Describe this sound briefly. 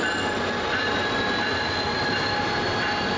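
Amtrak Siemens Charger diesel-electric locomotive pulling a passenger train out of a station.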